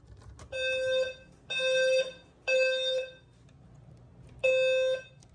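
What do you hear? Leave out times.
Fire alarm sounders going off in the temporal-3 evacuation pattern: three short pitched blasts, a pause, repeated. The system is in alarm from a smoke detector set off with test smoke.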